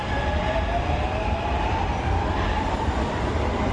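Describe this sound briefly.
AdTranz M4 Market-Frankford Line train running through an elevated station over steady wheel-on-rail rumble.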